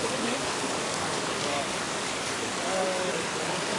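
Steady hiss of noise, with faint voices shouting now and then, about one and a half seconds in and again near three seconds.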